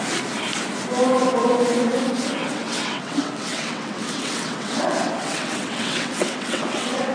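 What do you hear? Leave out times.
Whiteboard eraser being rubbed across the board in quick repeated strokes, wiping off the writing.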